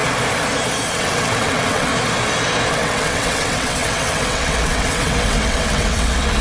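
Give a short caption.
Loud, steady jet aircraft noise as an Airbus A330-900neo is pushed back by a diesel tow tug.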